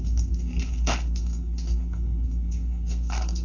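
Tape being torn and pressed around a plastic Easter egg held between two plastic spoons: a few short crinkling, tearing sounds over a steady low hum.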